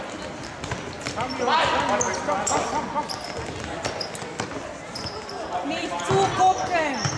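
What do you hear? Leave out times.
An indoor football being kicked and bouncing on a sports-hall floor, with children's and spectators' shouts echoing in the hall.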